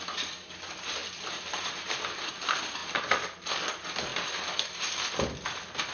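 Aluminium foil crinkling and crackling as it is pressed and crimped down over a disposable aluminium baking pan.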